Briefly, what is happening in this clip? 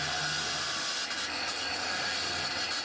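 Handheld electric marble cutter with its blade cutting wet through a marble slab: a continuous high motor whine over steady stone-grinding noise.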